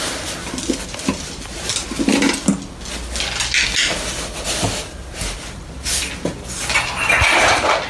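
Hands tucking a thick terry towel around a covered bowl of resting tarhana dough: cloth rustling, with a few light knocks and clinks against the stone counter, the sharpest about three and a half seconds in.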